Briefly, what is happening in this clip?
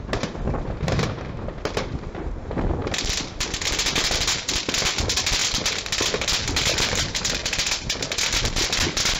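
Fireworks going off: a loose series of sharp bangs and crackling bursts.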